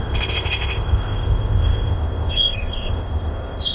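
Birds calling outdoors: a short call about half a second in, then brief high chirps near the end, over a steady low rumble of wind on the microphone.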